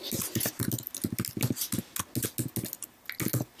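Typing on a computer keyboard: a quick, irregular run of key clicks, with a brief pause about three seconds in.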